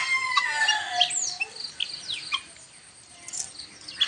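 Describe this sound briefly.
Fowl calling.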